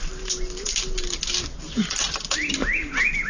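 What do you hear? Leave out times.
Leaves and branches rustling and snapping, with scuffs against rock, as a man climbs a tree: irregular sharp crackles throughout.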